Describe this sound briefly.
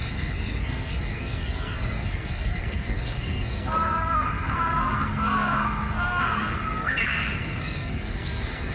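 Dawn chorus of small forest birds: rapid high chirps and trills from several birds throughout.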